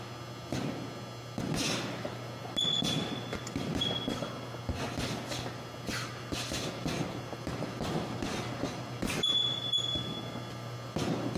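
Rapid, irregular strikes of a short hand-held implement against heavy punching bags: sharp smacks and thuds, a couple of the hardest followed by a brief metallic ring.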